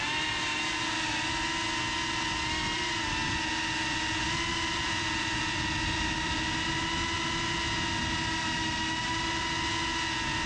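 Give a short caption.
GEPRC Cinelog 35 FPV quadcopter's brushless motors and ducted propellers whining steadily in flight, heard from the GoPro mounted on the drone. The pitch dips and rises a little with throttle.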